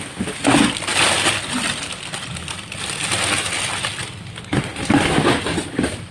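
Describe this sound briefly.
Cardboard carton being unpacked: a box cutter slitting packing tape, the flaps scraping and folding open, and parts lifted out, in irregular scrapes, knocks and rustles with several sharp knocks.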